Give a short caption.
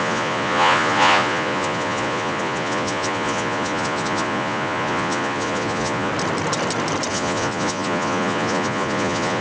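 Steady road and engine noise inside the cabin of a car towing a caravan at road speed.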